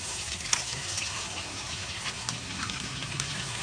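Hot oil sizzling steadily in a wok as fish balls deep-fry, with a sharp clink of metal utensils at the start and a few lighter clicks after it.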